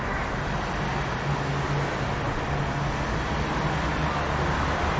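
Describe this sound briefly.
Steady rumble and hiss of city street traffic, swelling and easing slowly as vehicles pass, over a low hum.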